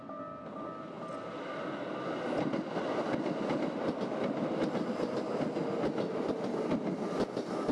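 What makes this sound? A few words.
train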